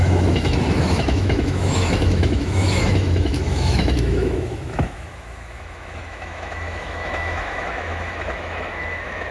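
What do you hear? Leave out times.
JR Hokkaido KiHa 183 diesel express train passing through the station at speed.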